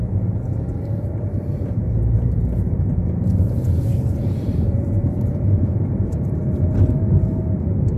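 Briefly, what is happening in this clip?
Car engine and road rumble heard from inside the cabin while driving.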